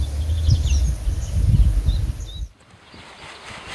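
Outdoor field sound: a low, uneven rumble with small birds chirping above it. About two and a half seconds in, the rumble cuts off abruptly, leaving faint birdsong over a quiet background.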